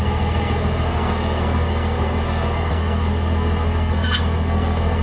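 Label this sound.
diesel engine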